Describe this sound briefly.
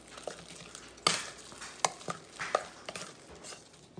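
A spoon stirring and scraping mashed potatoes in a stainless steel pot, with irregular clinks and knocks against the side of the pot.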